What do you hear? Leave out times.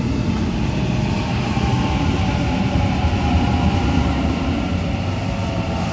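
Sydney Trains Waratah electric trains.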